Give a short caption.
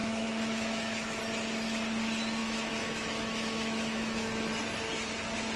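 Horizontal hydraulic waste-paper baler running.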